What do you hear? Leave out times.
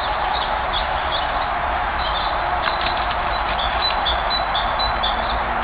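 Small birds chirping in short, repeated calls over the steady hiss of a wildlife camera's microphone.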